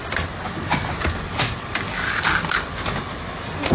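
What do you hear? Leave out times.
Dense, irregular clicking and clattering from a nail-polish production line: many sharp knocks of small hard parts, with brief ringing tones now and then.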